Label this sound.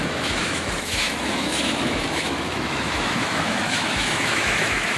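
ocean waves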